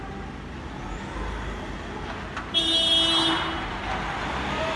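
A vehicle horn sounds once, a steady blast about a second long starting near the middle, over a background of street noise.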